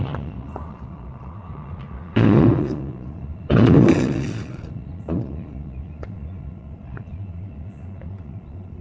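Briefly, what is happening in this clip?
Stunt scooter slamming on a skatepark quarter-pipe ramp in a crash.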